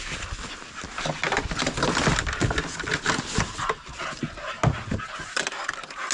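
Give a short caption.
A dog panting close by, with scattered clicks and rustles.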